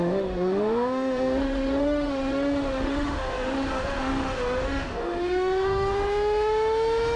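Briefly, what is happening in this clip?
Sport motorcycle engine under way.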